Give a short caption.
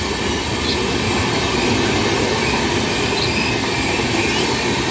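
Express train's LHB coaches rolling past at speed: a steady rumble of steel wheels on rail with a clickety-clack over the rail joints.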